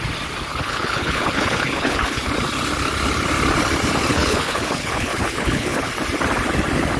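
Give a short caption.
A vehicle on the move, its engine and road noise steady under wind buffeting the microphone.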